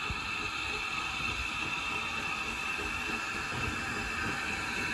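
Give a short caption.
Small steam tank locomotive hauling coaches, running slowly into a station. There is a steady high-pitched hiss and whine over a low rumble, growing louder as it draws near.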